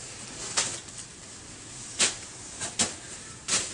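A handful of short swishing rustles as clothing is handled and a knit sweater is pulled out of a box lined with a plastic bag.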